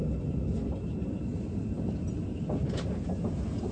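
Shinbundang Line subway train pulling out of the station into the tunnel, heard from inside the car: a steady low rumble of wheels and running gear, with a few sharp clicks from the rails about three seconds in.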